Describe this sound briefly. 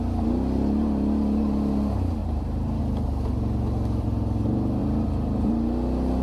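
Off-road quad bike and side-by-side engines revving up and down in repeated rising and falling swells as they crawl over rough, rutted ground.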